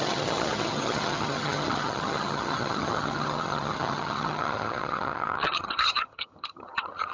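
High-power rocket in flight, heard from its own onboard camera: a steady rushing of motor and airflow that fades slowly. About five and a half seconds in it stops abruptly with a sharp crack, followed by a run of irregular knocks and clatters as the recovery harness deploys.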